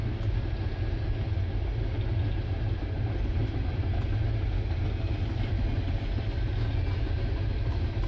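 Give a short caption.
Empty coal hopper cars of a CSX freight train rolling past at trackside: a steady, unbroken rumble of steel wheels on rail.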